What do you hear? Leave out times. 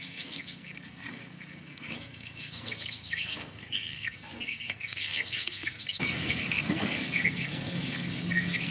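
Water splashing and sloshing as live snails are handled in a clay pot of water.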